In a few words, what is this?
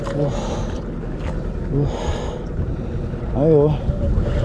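man groaning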